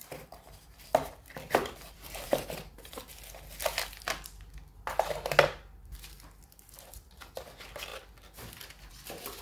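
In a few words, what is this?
plastic wrapping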